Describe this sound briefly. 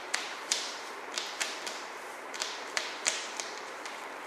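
Kittens batting a cat wand toy with foil streamers: a dozen or so irregular, sharp light taps and crinkles as paws strike the toy.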